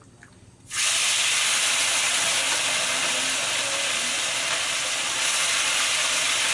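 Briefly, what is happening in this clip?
A few soft handling clicks.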